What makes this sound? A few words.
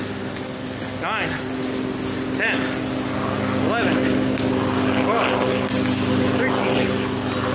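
voice counting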